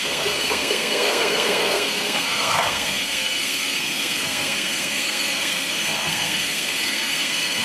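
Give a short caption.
Multi-axis CNC milling machine cutting a brass part, its spindle running with a steady hum.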